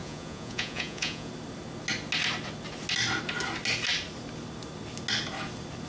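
Wooden knitting needles clicking and tapping against each other as stitches are knitted, in an irregular run of light clicks.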